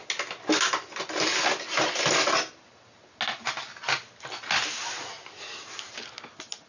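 The aluminium processor tray of a 2009 Mac Pro slides out of its bay with about two seconds of metallic scraping and rattling, followed by a few sharp knocks as it is handled and set down.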